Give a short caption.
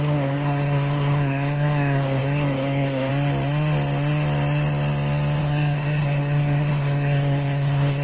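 Large two-stroke Husqvarna chainsaw running at high revs, cutting through beech logs.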